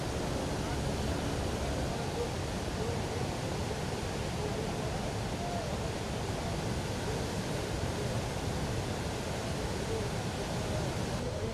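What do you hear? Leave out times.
Muddy flood river in spate, its churning standing waves making a steady, unbroken rushing of water.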